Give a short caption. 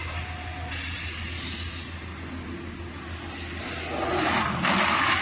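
CNC metal spinning machine for cookware running its forming cycle: a steady motor hum.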